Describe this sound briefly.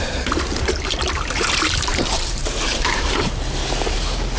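Shallow creek water splashing and sloshing as a plastic fish-measuring board is dipped and moved in it, with scattered light knocks from handling.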